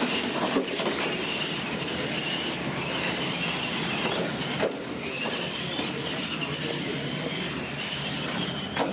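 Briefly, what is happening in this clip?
R/C monster trucks racing: their electric motors and gears whine, rising and falling as the trucks accelerate and let off. A few sharp knocks come as the trucks hit the ramps and land on the concrete floor.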